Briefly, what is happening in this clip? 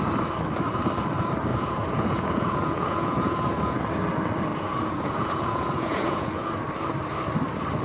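Sur-Ron electric dirt bike's motor whining steadily over the rumble of its tyres on rough ground.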